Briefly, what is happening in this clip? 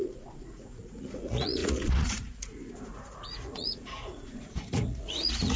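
Pigeons cooing over and over, with a few quick high chirps.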